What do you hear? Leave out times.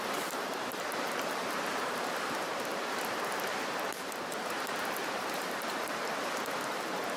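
Small wood campfire burning with occasional sharp crackles and pops over a steady, even hiss.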